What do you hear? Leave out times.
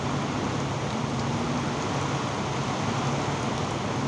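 Steady rain falling, an even constant hiss, with a faint low steady hum underneath.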